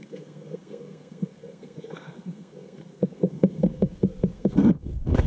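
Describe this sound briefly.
Pen scratching on paper laid over a wooden board.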